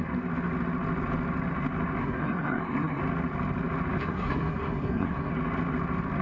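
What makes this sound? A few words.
motorcycle engine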